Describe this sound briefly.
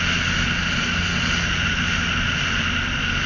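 Motorboat under way, its engine running at a steady pace: a constant low drone with a steady high whine over it.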